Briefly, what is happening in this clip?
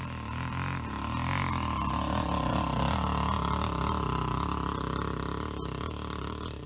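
Enduro motorcycle engine revving hard on a climb.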